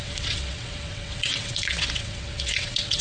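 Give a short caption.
A mini pig's mouth smacking and chewing.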